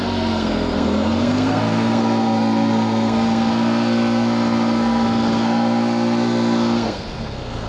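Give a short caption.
Motorcycle engine.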